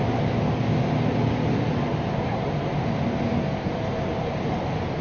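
Mercedes-Benz OM 926 LA inline-six diesel of a city bus running steadily under way, heard from inside the bus cabin. It eases slightly about three seconds in.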